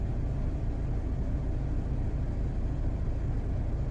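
A DAF XF95's straight-six diesel idles steadily, heard from inside the cab, under an even air hiss. The hiss is compressed air leaking from the trailer's air system at idle, which the driver puts down to the first cold snap.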